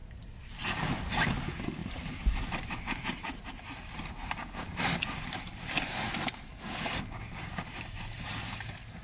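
Someone eating noodles: scattered scrapes and clicks of a plastic fork in a collapsible bowl, with chewing.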